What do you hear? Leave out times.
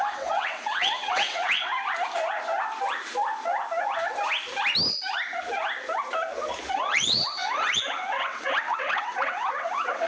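Guinea pig wheeking.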